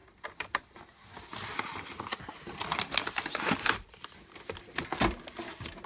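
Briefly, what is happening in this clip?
Hands unplugging and handling an HDMI cable: scattered clicks and light knocks of the plug and cable.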